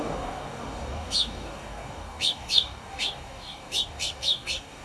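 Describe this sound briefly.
House sparrows chirping.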